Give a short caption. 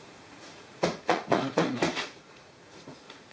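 Handling noise as a towel-wrapped bird and the vet wrap on its wing are worked by hand: soft rustling.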